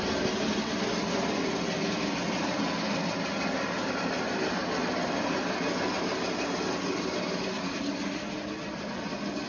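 A small engine or machine running steadily, easing off a little near the end.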